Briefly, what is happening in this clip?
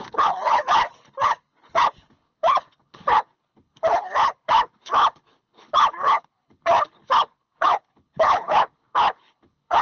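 Pit bull puppy barking and yipping in rapid, loud bursts at the moving windshield wipers, with brief pauses, and sharp clicks among the barks.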